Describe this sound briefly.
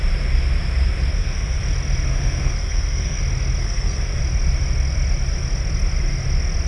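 Steady chorus of night insects, an unbroken high trill with no pauses, over a constant low rumble.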